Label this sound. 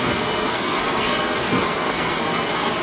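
industrial machinery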